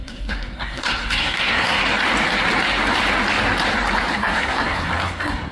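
Audience applauding: faint at first, swelling into dense clapping about a second in, then thinning out near the end.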